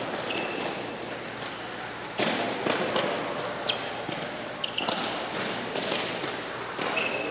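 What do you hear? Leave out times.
Running footsteps of players doing footwork drills on a badminton court mat: many quick thuds, with short high squeaks of sports shoes scattered through.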